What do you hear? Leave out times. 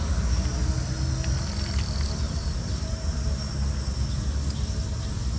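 Outdoor ambience: steady wind rumble on a phone microphone.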